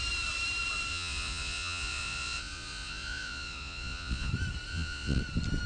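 DJI Avata FPV drone's propellers running with a steady high whine, its pitch stepping up slightly about two and a half seconds in. Irregular low rumbles join in during the second half.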